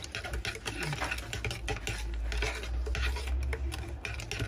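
A teaspoon stirring ground coffee, sugar and water for Turkish coffee, clinking irregularly against the rim and sides of the container. A steady low hum runs underneath.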